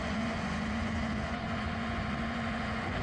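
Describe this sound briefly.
Diesel engine of a 1985 Liebherr 932 tracked excavator running steadily at idle.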